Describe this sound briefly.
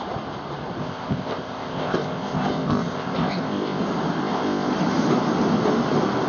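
Class 158 diesel multiple unit approaching and passing close beneath, its diesel engines running under power and its wheels clicking over pointwork.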